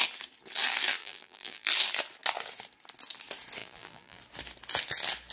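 Plastic wrapping on a cardboard shipping box crinkling and tearing as it is peeled off by hand, in a run of bursts, with a low handling rumble near the end.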